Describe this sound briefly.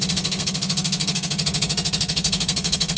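Hydraulic press pump motor running steadily while the ram presses slowly down.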